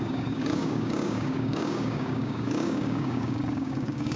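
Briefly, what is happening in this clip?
Daytona 140cc air-cooled single-cylinder engine running through a GL Racing aftermarket exhaust, a steady loud note with lots of sharp clicks and clatter, its pitch rising and falling slightly a few times as the throttle is blipped.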